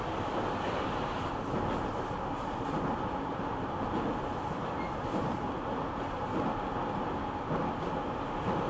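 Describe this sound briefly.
Running noise inside a JR East E501 series motor car (MoHa E500) with its original Siemens VVVF inverter: steady traction-motor whine over wheel-on-rail rumble at speed.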